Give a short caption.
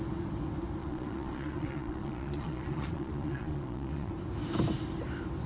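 DAF XF 106 truck's 530 hp inline-six diesel running steadily under way, heard from inside the cab as an even drone.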